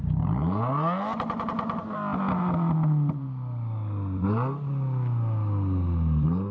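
2018 Subaru WRX's turbocharged 2.0-litre flat-four, breathing through a MagnaFlow axle-back exhaust with the muffler deleted, revved while parked. The revs climb quickly about half a second in, hang high, then sink slowly, with two quick blips of the throttle on the way down before dropping back toward idle.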